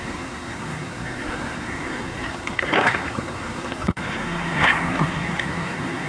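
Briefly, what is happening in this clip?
Water splashing and sloshing in short bursts beside a kayak as a bass is lowered from a lip-grip tool and released.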